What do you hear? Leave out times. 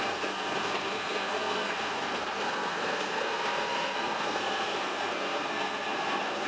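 Small feed pellet mill and its electric drive motor running steadily under load while corn is fed through it, a loud, even mechanical whirr that does not change.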